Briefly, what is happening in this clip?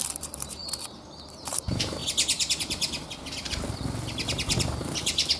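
Eurasian siskins and common redpolls flitting on and off a hand, in short bursts of fast whirring wingbeats.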